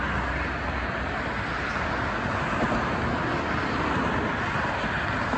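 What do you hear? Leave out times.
Steady highway traffic noise: the tyres and engines of a stream of cars and trucks passing below.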